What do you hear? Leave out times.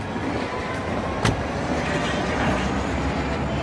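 A car pulling up.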